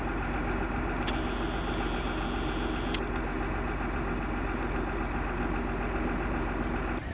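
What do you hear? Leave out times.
An engine running steadily at a constant idle speed, with a few faint clicks.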